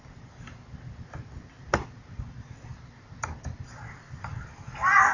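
A few sharp clicks over a quiet room, the clearest about one and a half seconds in, then a short child's vocal sound near the end.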